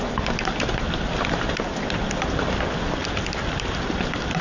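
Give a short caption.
Rain drops hitting right at the camera in irregular sharp ticks, over a steady hiss of wind and rain.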